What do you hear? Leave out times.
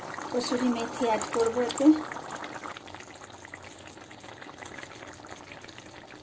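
Chicken curry gravy simmering in a kadai, a soft, steady bubbling hiss.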